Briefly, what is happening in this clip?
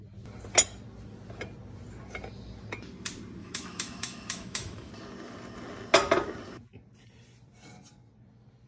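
Kitchen sounds of coffee being made: mugs and metal spoons clinking sharply many times.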